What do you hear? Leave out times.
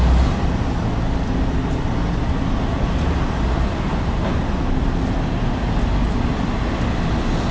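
Road traffic in a residential neighbourhood.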